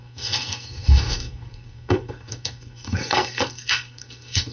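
A razor blade cutting open a card-and-plastic parts package: a soft scraping rustle for about a second, then several sharp clicks and taps as the package is handled.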